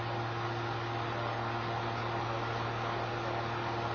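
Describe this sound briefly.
Electric fan running steadily: an even rush of air over a constant motor hum.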